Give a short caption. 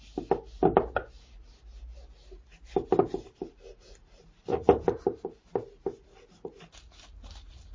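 Hand work on the brass parts of a bottle corker.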